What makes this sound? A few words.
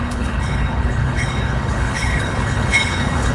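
freight train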